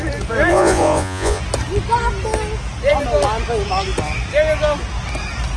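People's voices calling and chattering during an outdoor ball game, in scattered short bursts, over a steady low rumble.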